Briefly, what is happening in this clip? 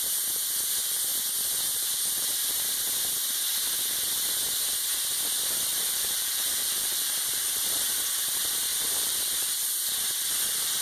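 Slurry blaster running continuously: a loud, even hiss of compressed air, water and abrasive from the blast nozzle stripping paint off concrete, with an engine running steadily underneath.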